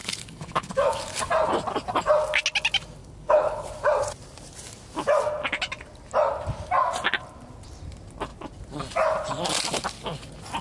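Repeated short animal calls, coming in about six separate bouts.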